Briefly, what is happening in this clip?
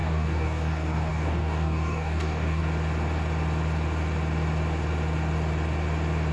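Track loader's diesel engine running steadily.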